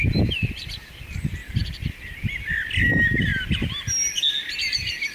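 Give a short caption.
Dawn chorus of many songbirds chirping and trilling together.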